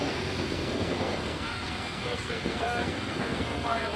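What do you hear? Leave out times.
BMW police motorcycles running at low speed as a line of escort bikes passes, with crowd chatter behind.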